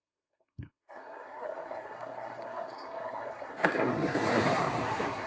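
Lithium-ion cells in a thermal-runaway-shielded battery pack venting during a thermal runaway test: a click about half a second in, a steady hiss, then a sudden louder rush of venting about three and a half seconds in that fades toward the end. The venting is contained, with smoke but no fire or explosion.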